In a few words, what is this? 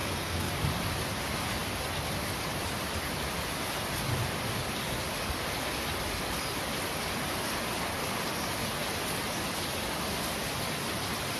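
rain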